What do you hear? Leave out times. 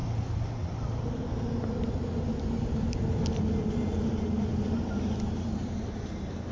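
Steady low engine hum.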